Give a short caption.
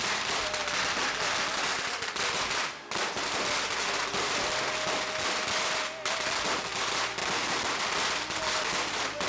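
A long hanging string of firecrackers going off in a dense, continuous crackle of rapid bangs.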